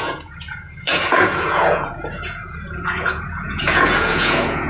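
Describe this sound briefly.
Wooden spatula stirring and scraping beef chunks through a spice paste in a nonstick pot, in irregular strokes, as the meat is sautéed in the masala.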